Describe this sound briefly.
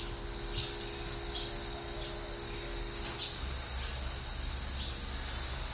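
Insects keeping up a steady, high-pitched drone, with short faint chirps now and then.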